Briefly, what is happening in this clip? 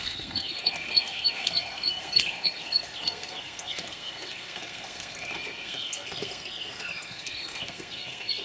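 Chorus of chirping insects.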